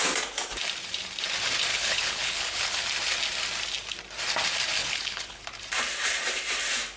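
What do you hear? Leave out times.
A bag of oats is rustled and opened.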